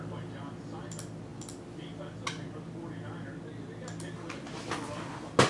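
Steady low electrical hum with a few light, sharp clicks and handling noises scattered through it.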